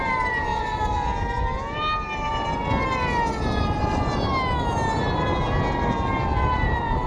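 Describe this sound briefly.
Several Q40 pylon-racing model airplanes' two-stroke glow engines running at full throttle, a high overlapping whine whose pitch rises and falls over and over as each plane passes on the course.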